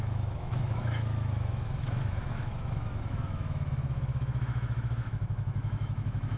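Yamaha MT-03 motorcycle engine running steadily while riding, a low even drone that pulses in the latter half.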